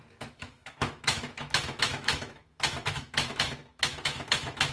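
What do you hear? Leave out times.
Olivetti Lettera 10 portable manual typewriter being typed on: fast runs of key strikes, broken by a few short pauses.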